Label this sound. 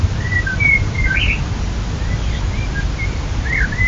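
songbird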